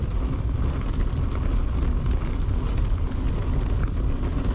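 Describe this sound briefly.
Strong wind buffeting the microphone of a mountain bike rider on a downhill run, over the steady rumble and rattle of the bike rolling on a rough track.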